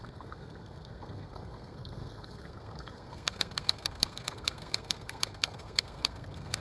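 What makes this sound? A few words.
running water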